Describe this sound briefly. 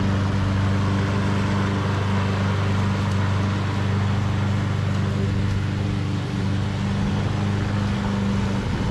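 Honda HRN216VKA lawn mower's single-cylinder Honda GCV170 four-stroke engine running steadily while mowing grass with the self-propel drive engaged.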